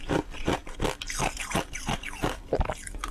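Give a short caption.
Thin ice cubes bitten and chewed, an unbroken run of sharp cracks and crunches as the ice breaks between the teeth.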